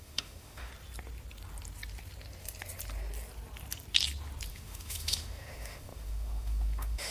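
Close-miked eating sounds: fingers squishing and mixing rice with curry on a metal plate, with small wet clicks and crackles. Around the middle a lime half is squeezed over the rice, and there is chewing.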